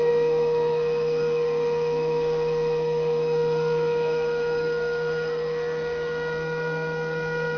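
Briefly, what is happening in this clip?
DeWalt benchtop thickness planer running at full speed, its motor and cutter head giving a steady whine.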